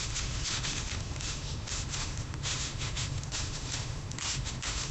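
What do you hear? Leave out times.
Small hand trowel scraping and pressing potting soil into place around a transplanted seedling, in a string of short, irregular scrapes, the blade brushing over plastic mulch film.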